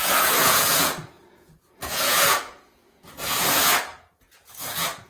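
Half-inch square-notch steel trowel scraping and combing thinset mortar across cement board in four rough strokes. The first stroke is the longest, about a second, and the next three are shorter.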